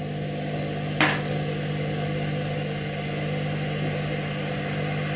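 Washing machine universal motor running steadily on a TDA1085 speed-controller board after being reversed, a low, even hum with a faint hiss. A single sharp click comes about a second in.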